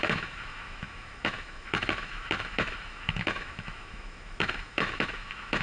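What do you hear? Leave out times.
Aerial fireworks going off.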